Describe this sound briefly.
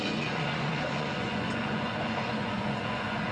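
Model stock train rolling along the track, with a steady clatter and rumble of the wagons.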